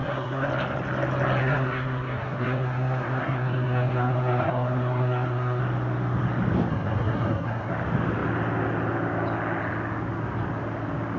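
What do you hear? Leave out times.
Rolls-Royce Merlin V12 engine of a Supermarine Spitfire Mk Vc running at high power as the fighter flies low and climbs away, a steady propeller drone.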